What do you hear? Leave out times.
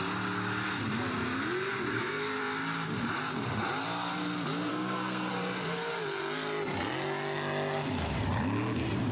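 Mega mud truck engine revving hard as it launches and runs down a mud track, its pitch climbing and falling again and again through the run.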